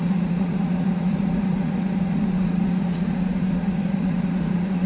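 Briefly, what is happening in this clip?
A steady low hum with a ring of overtones, unchanging throughout.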